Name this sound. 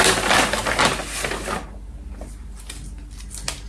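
paper bag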